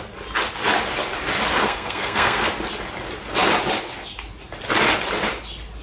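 Tent fabric rustling and swishing as it is pulled and spread out by hand, in repeated bursts, the loudest about three and a half and four and a half seconds in.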